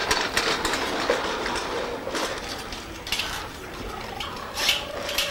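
Light, irregular clatter and scraping of children's plastic toy vehicles being handled, over a steady hiss.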